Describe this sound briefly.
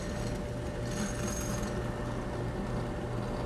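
Ryobi drill press running with a diamond bit grinding a hole through a cobalt blue glass bowl, water-cooled.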